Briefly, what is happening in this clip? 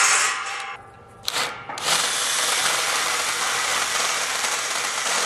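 Cordless drill boring holes through steel railing stock, with the bit grinding into the metal.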